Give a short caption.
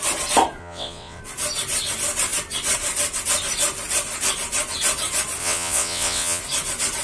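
A peeled potato being rubbed up and down a metal box grater in quick, steady rasping strokes, with a few short pauses as the grip is changed.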